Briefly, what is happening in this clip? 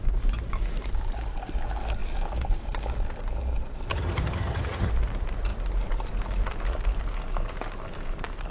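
Rain pattering steadily, with scattered sharp crackles from a wood campfire and a low rumble underneath.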